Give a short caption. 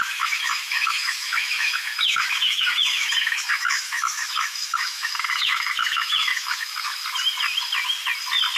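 A chorus of frogs calling: rapid rattling pulse trains repeating over and over, with short higher chirps among them.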